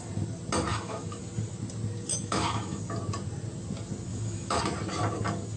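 Metal spatula clinking sharply against the frying pan a few times, once about a second in, twice close together around two and a half seconds, and again near five seconds, over a faint steady sizzle of malpua frying in hot oil.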